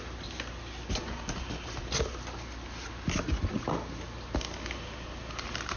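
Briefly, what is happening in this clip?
A cardboard shipping box being opened by hand: flaps scraping and rustling, with a few sharp knocks and crinkles from the cardboard and the plastic bags inside.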